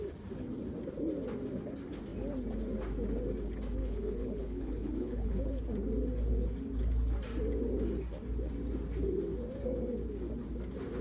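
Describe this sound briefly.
Buchón Gorguero pouter pigeons cooing: a low, wavering coo that goes on without a break, with calls overlapping.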